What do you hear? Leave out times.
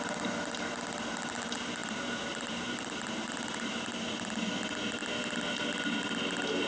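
Small engine of a Ragwing Special mini Pitts ultralight biplane running through its landing and taxi, a steady buzz that grows steadily louder as the plane comes close.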